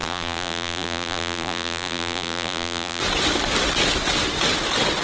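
Chewing and lip smacking of someone eating chicken with the hands: a run of irregular sharp clicks, several each second.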